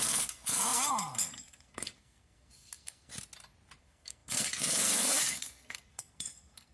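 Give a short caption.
Pneumatic impact wrench running on a strut assembly nut.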